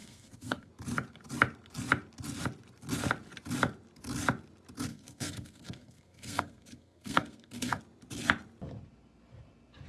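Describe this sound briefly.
A knife cutting crisp lettuce and red cabbage on a wooden cutting board: first scattered crackling, tearing cuts.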